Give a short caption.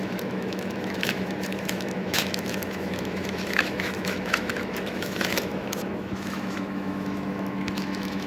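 Plastic packaging of a phone's boxed accessories being handled: crinkling with many small clicks and taps, over a steady low hum.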